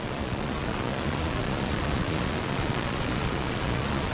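A waterfall pouring down a rock face into a plunge pool, with white water running out over the rocks: a steady, even rush of water with no breaks.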